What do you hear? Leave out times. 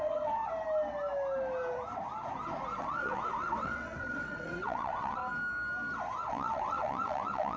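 Several emergency-vehicle sirens sounding at once and overlapping.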